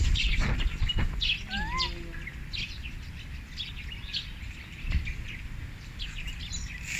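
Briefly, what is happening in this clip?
Birds chirping outdoors over a low rumble, with frequent rustling and knocks close to the microphone.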